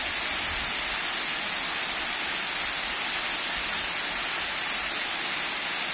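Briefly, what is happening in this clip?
Small waterfall: thin streams of water falling and spattering down a mossy rock face, making a steady, bright hiss.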